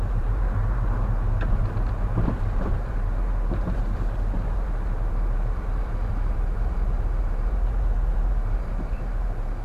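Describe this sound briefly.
A car driving along a city street, heard from inside: a steady low engine and road rumble.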